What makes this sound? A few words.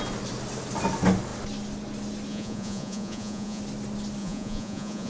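kitchen utensils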